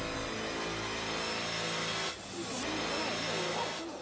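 A steady engine-like drone, with a voice heard briefly in the second half.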